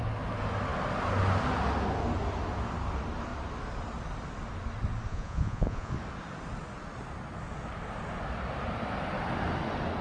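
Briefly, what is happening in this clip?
Street traffic: two vehicles pass by.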